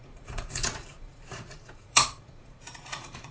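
Screwdriver blade scraping and clicking against a radio's metal chassis while digging out an old tuning-capacitor rubber grommet gone hard as a rock. Scattered scrapes, with one sharp metallic click about two seconds in.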